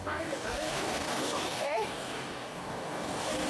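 A vehicle passing on a wet road, its tyres hissing on the wet asphalt, swelling to its loudest in the middle and easing off toward the end.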